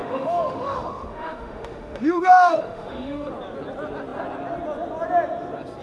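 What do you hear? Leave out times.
Several men shouting over crowd chatter in a large hall.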